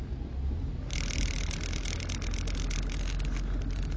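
Volkswagen car driving, heard from inside the cabin: a steady low engine and road rumble, with a crackling hiss joining about a second in.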